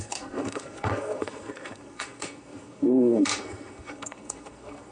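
Clicks, taps and rustles of a clear plastic iPod box being handled as its lid is lifted off, with the sharpest knock about a second in. About three seconds in there is a short voice-like sound.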